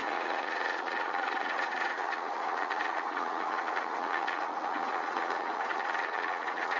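Car engine running with a loud, rapid clatter of tapping and knocking, the kind of engine noise that marks a bad engine and a car not to buy.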